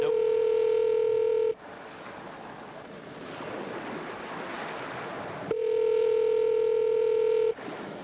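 Telephone ringback tone heard over the phone line as an outgoing call rings: a steady tone sounding twice, about two seconds each, with a gap of about four seconds of line hiss between.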